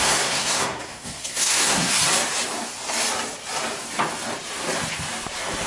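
A hot domestic iron sliding in repeated strokes over wet ripstop nylon, a hissing rub as the water steams off the fabric.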